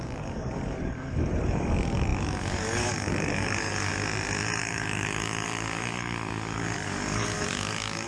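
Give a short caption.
Kawasaki KX125 two-stroke single-cylinder dirt bike engine revving up and down under way, pitch rising and falling with the throttle.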